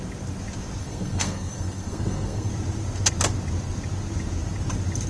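Steady low rumble of a car's engine and tyres, heard from inside the cabin while driving slowly in city traffic. A few sharp clicks sound over it, the loudest a quick pair about halfway through.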